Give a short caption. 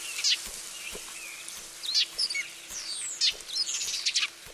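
Small songbirds calling: many short chirps and quick whistles scattered through, some sweeping up or down in pitch, over a faint steady low hum.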